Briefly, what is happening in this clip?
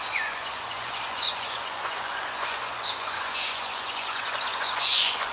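Small birds chirping and calling in many short, scattered notes over a steady outdoor background hiss.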